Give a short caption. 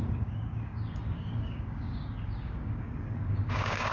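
Battery-powered portable blender running with a low steady motor hum, broken by bursts of crushed ice and frozen strawberries rattling and grinding against the blades.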